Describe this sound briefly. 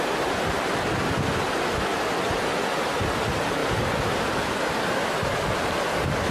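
River water rushing steadily over rocks in shallow rapids, an even hiss with no let-up. Irregular low rumbles of wind buffet the microphone underneath.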